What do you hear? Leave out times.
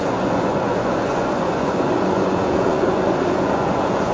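Steady, unbroken running noise of a vehicle.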